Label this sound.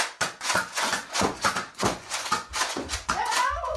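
toy blaster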